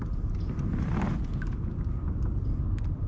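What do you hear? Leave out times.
Wind rumbling on the microphone while a hooked fish is reeled in to the kayak, with faint scattered clicks.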